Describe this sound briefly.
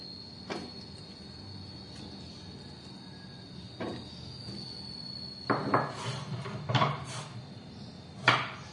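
Kitchen knife chopping a carrot on a wooden cutting board.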